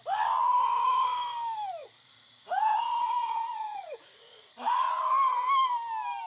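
A man howling like a wolf, three long howls in a row. Each swoops up, holds a high steady note, then drops away at the end.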